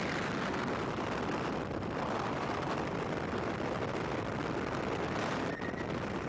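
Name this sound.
wind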